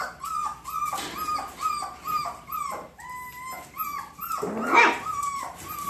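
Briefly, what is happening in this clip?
Young puppies whining and yelping.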